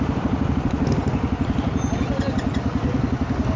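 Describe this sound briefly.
Benelli TXM motorcycle engine running at low revs with a steady, even exhaust beat as the bike rolls slowly, heard from on the bike.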